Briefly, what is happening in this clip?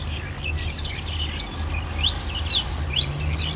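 Birds chirping and calling over a steady low rumble.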